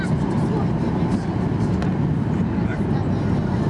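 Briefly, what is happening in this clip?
Steady, loud cabin roar of a Boeing 737-8200 on its landing approach, heard at a window seat over the wing: the engines and the rush of air blend into an even, low rumble.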